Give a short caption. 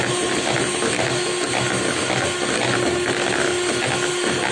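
Electric hand mixer whipping cream in a bowl: after a few soft spatula scrapes against the bowl.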